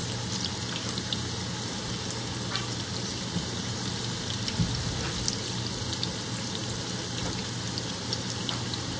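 Batter-coated onion fritters deep-frying in hot oil in a cast-iron skillet: a steady sizzle with scattered small pops and crackles. Two brief knocks sound around the middle.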